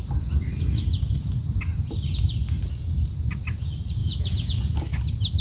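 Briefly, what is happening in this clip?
Outdoor ambience.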